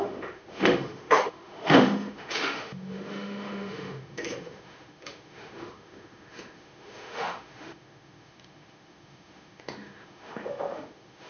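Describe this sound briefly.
Hand tools and small metal parts being handled while a Vespa handlebar is reassembled with its control cables.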